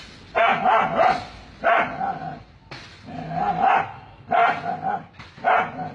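Dog barking repeatedly at a cobra reared up in front of its kennel: a string of about ten sharp barks, some in quick pairs, with short gaps between.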